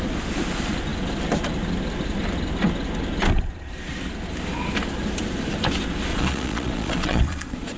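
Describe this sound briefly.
Steady low rumble inside a stationary Mercedes-Benz car with its engine idling, broken by a few sharp knocks.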